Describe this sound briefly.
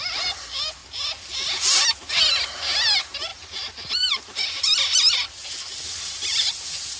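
Fourteen-day-old ferret kits squeaking.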